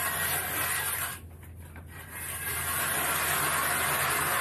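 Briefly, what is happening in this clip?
Hand-cranked ice auger boring through lake ice.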